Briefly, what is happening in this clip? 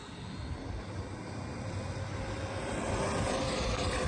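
Arrma Gorgon 2WD RC monster truck on a speed run.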